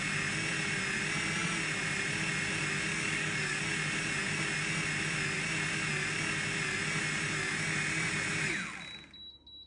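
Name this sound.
blender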